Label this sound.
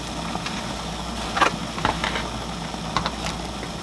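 egg beating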